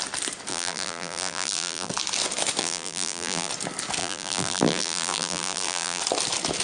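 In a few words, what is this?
plastic wrap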